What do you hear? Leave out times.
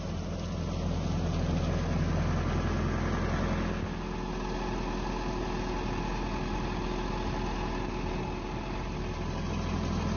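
Massey Ferguson 375 tractor's four-cylinder diesel engine running steadily under load, driving a tube-well turbine pump by belt and shaft, with water gushing from the outlet pipe into a tank.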